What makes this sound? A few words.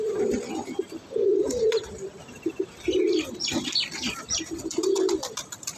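pigeon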